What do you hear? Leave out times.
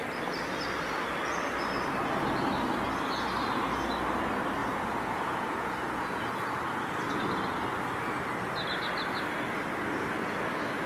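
Riverside outdoor ambience.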